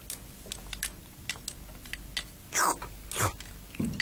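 Noodles being slurped hurriedly from a bowl, with light clicks of chopsticks against the bowl. There are two loud slurps about three seconds in.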